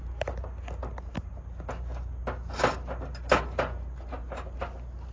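Sharp metallic clicks and knocks of a wrench working the fuel-line fitting on the carburetor of a flathead six. There are about a dozen ticks, the loudest a little past two and a half and three and a half seconds in, over a steady low hum.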